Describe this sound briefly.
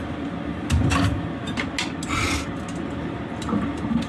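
Kitchen work at a stainless steel sink.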